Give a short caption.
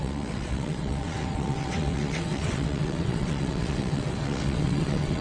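Steady low hum of running macaroni-factory machinery, with a few faint clicks and knocks.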